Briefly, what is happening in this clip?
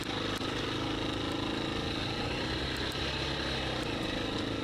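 KTM 350 EXC-F's single-cylinder four-stroke engine running while the dirt bike is ridden, its pitch stepping up and down with the throttle.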